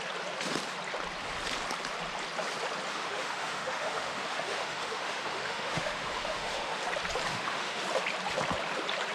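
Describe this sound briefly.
Steady rushing of running water, with a few faint clicks scattered through it.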